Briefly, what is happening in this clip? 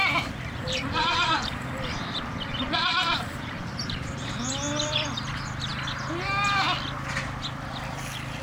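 Desi goats bleating: about ten separate bleats, each rising and falling in pitch, some close together in pairs, over a steady low hum.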